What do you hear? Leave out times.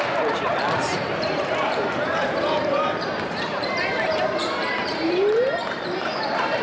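Basketball dribbling and bouncing on a hardwood gym floor during play, heard through continuous spectator chatter and crowd noise that echoes in a large gym.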